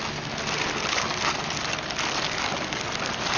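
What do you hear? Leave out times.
Plastic bag crinkling and rustling as gloved hands knead sticky sorghum hotteok dough inside it, a dense run of fine crackles.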